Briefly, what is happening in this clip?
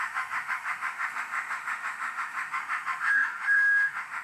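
Speaker sound of a Bachmann HO-scale Thomas the Tank Engine model: rapid, even steam chuffs whose beat follows the running speed.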